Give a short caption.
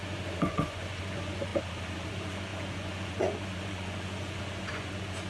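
Spoons knocking and clinking against cookware.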